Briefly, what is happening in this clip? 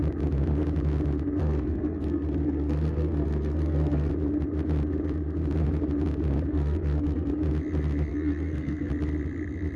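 Wind rush and road rumble on a bicycle-mounted camera during a ride, loud and steady with a constant low hum.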